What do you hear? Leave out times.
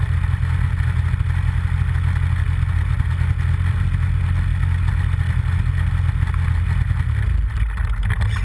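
Nitro glow engine of a Big Stik 60 RC plane running close to an onboard camera.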